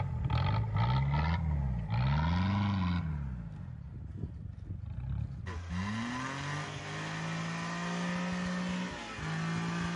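Old car engines revved in turn at the exhaust: two quick blips that rise and fall, then a cut to another engine that revs up and is held at high revs, dipping briefly near the end.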